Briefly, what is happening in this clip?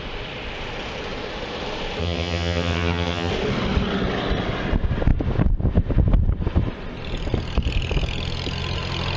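Farm tractor engines passing one after another, each rising and falling as it draws near and goes by, about three passes in all.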